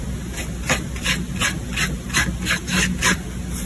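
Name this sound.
paintbrush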